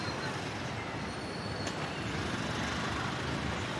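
Steady road traffic noise, an even wash of passing vehicles with no single event standing out.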